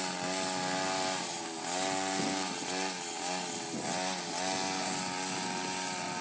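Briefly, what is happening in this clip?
Gas string trimmer's two-stroke engine running at high speed while cutting grass, its pitch dipping briefly and recovering several times.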